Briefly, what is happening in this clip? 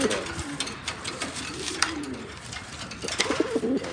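Donek pigeons cooing in courtship as a pair forms.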